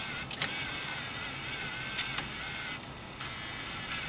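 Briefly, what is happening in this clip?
Tascam DA-30 mkII DAT deck's loading mechanism, on a freshly replaced loading belt, drawing in a DAT cassette and lacing the tape. A few clicks come first.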